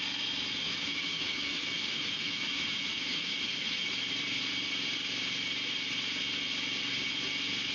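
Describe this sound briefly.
Engine of a home-made lumber mill running steadily at a constant speed.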